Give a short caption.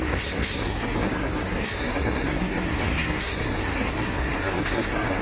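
Canadian National freight train's loaded tank cars rolling past close by: a steady heavy rumble of steel wheels on the rails.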